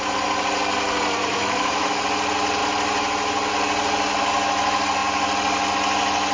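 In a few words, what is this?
lathe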